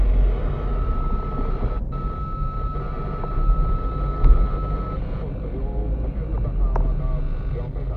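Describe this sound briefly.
Car engine and road rumble heard from inside the cabin while driving in town traffic, swelling and easing with speed.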